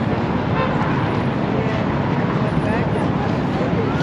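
City street ambience: steady road traffic noise with the voices of people talking close by.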